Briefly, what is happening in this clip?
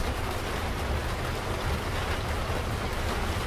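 Steady rain falling in a thunderstorm.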